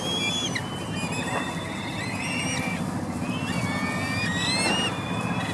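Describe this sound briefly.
A flock of black-eared kites calling at once: many overlapping shrill, whinnying whistles that slide up and down in pitch, some wavering into trills, over a steady low background noise.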